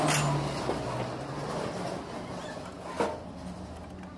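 Metal hand tools clinking and knocking against the engine's front pulley and hub as it is fitted: a few sharp clinks, the loudest near the start, over a steady low hum.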